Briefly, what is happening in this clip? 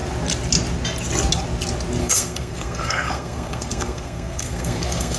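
Chewing and small mouth clicks from a mouthful of barley bibimbap.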